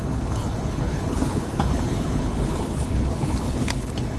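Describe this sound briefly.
Passenger train interior noise while running.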